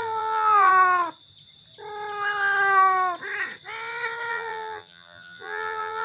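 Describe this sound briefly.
Tomcat's mating call.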